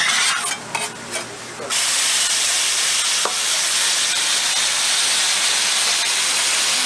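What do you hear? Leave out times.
Bacon-wrapped rolls frying on a flat-top griddle.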